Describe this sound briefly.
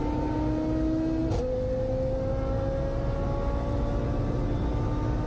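Built Audi TTRS turbocharged five-cylinder, big-turbo kit on E85, at full throttle from inside the cabin.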